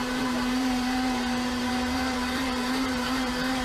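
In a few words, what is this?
hum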